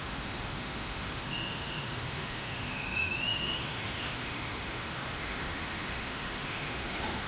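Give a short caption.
Steady high-pitched insect drone in forest, a constant shrill buzz throughout.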